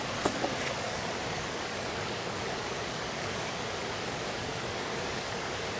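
Steady, even rushing noise, with two light taps about half a second in.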